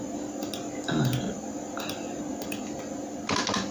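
Light clicking at a computer: a few faint clicks, then a louder pair of clicks near the end. A brief low sound comes about a second in.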